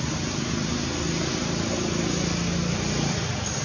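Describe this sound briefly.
Steady outdoor background noise.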